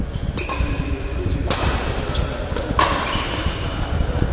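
Badminton rackets striking a shuttlecock in a fast doubles rally: about six sharp hits come between a half and three and a half seconds in, some followed by a brief high ring.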